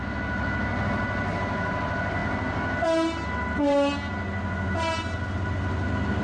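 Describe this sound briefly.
A Class 60 diesel locomotive passing close on a freight train, its engine running loud with a steady whine, and sounding its horn in three short blasts.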